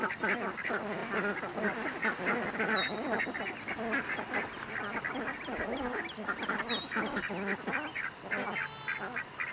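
A flock of ducks quacking continuously, many short calls overlapping one another.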